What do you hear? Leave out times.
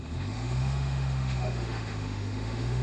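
The engines of a John Deere 5310 tractor and a Mahindra Thar 4x4 straining under load against each other on a tow chain.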